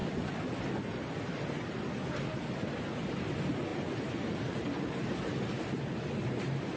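Muddy floodwater rushing down a street, carrying sticks and debris: a loud, steady rush of water.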